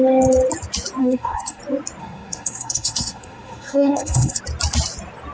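Typing on a computer keyboard: quiet key clicks in irregular short runs, as a line of text is typed out.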